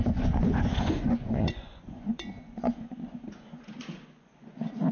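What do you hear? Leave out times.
Handling noise on a handheld camera's microphone while walking.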